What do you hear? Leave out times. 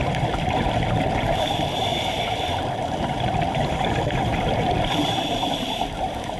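Scuba breathing heard underwater through a camera housing.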